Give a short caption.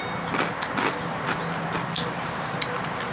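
Crunchy fried corn kernels (Boy Bawang Cornick) being chewed: a few scattered crunches.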